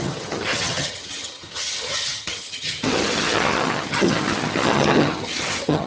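A treadmill's cardboard shipping box being cut open and unpacked: scissors slitting the packing tape, stiff cardboard flaps scraping and being folded back, and plastic wrapping rustling, in a run of short, loud scraping and rustling bursts.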